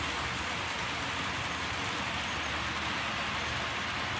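HO scale model freight train rolling past at speed: a steady rushing of its small metal wheels on the track.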